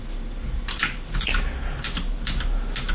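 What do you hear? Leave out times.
Computer keyboard keystrokes and mouse clicks: scattered single taps.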